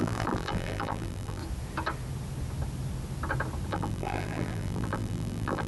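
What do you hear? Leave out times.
Irregular light metallic clicks and clinks, with a couple of brief scrapes, as the metal hanger bracket, bolts, nuts and washers of a motorhome water tank are handled and fitted. A steady low hum runs underneath.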